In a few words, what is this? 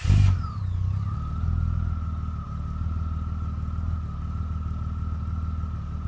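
car engine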